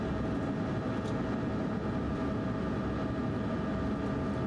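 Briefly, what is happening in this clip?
Cabin noise inside a Bombardier CRJ-200 regional jet in flight: the steady hum of its rear-mounted General Electric CF34 turbofans mixed with air rushing past the fuselage, with a few steady whining tones over it.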